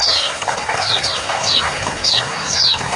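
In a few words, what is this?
white-eye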